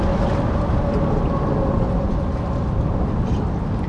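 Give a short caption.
Wind buffeting the action camera's microphone over fast current rushing along a concrete wall: a steady low noise.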